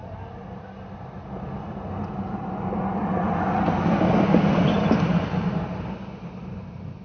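A car driving past, its tyre and engine noise swelling to a peak about halfway through and then fading, over a steady low engine hum.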